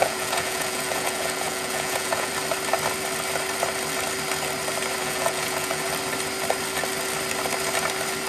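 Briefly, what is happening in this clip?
Countertop blender running on purée, grinding chili peppers.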